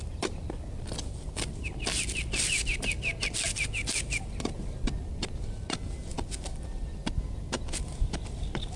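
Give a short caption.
Iron digging bar jabbed into hard, stony ground around the roots of a bidara (Indian jujube) sapling to dig it out.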